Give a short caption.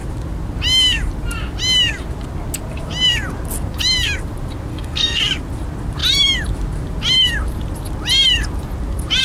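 Very young orphaned kittens mewing.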